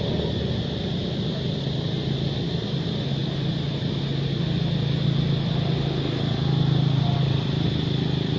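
Steady low engine hum, stronger through the middle of the stretch, over a constant high-pitched drone.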